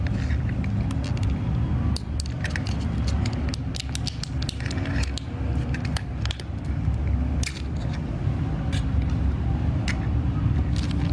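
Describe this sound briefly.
Plastic toy packaging crinkling and crackling in the hands as it is opened, with irregular sharp clicks over a steady low background rumble.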